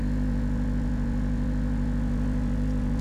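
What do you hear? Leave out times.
JL Audio 10W7 subwoofer, driven by a JL 500/1 amplifier at low power (about 4.6 watts), playing a steady low test tone of about 50 Hz with its overtones.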